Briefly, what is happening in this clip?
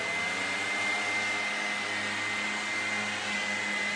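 Gas-powered leaf blower running steadily close by, with a constant high whine; its engine note rises a few times as it is revved up.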